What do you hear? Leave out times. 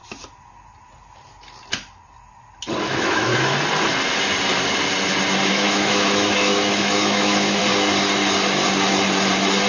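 Food processor crushing biscuits into crumbs.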